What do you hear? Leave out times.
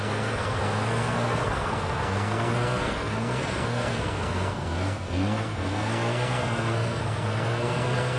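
STELS Viking 600 snowmobile engine running under way, its pitch rising and falling over and over as the throttle is opened and eased.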